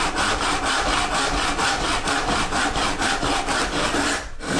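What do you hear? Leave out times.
Hand saw cutting through a wooden board in rapid, even strokes.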